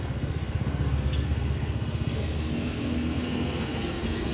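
Motor vehicle engine running close by with road noise: a deep, rapidly pulsing rumble, loudest about a second or two in.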